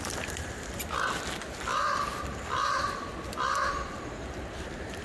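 A raven gives four short calls, about a second apart, starting a little under a second in. A few faint sharp clicks come before them.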